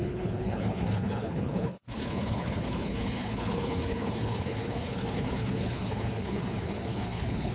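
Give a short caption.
Steady rumble and low drone of a doli, a small cable car, running along its cable over a river, heard from inside the cabin.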